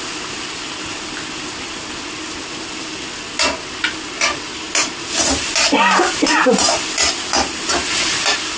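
Tomato masala frying in oil in a steel kadai, a steady low sizzle. From about three and a half seconds in, a metal spatula stirs it, knocking and scraping against the pan in a run of sharp clicks.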